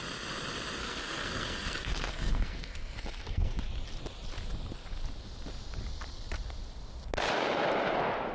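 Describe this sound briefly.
A Funke Böller D firecracker (18 g net explosive mass) with its fuse lit.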